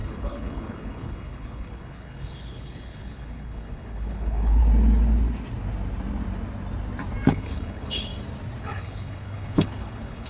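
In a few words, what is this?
tool handling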